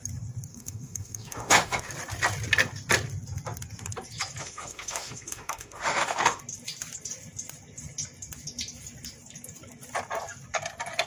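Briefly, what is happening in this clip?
Plastic sheets crinkling in short bursts, with scattered light clicks, as a metal tortilla press is opened and handled to press dough.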